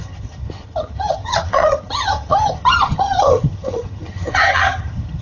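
German Shepherd puppies whining and yipping in a quick run of short, high, rising-and-falling calls while they play-fight, then one louder, rougher puppy cry near the end.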